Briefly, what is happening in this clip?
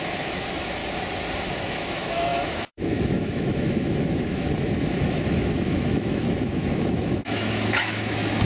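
Surf breaking on a sandy beach.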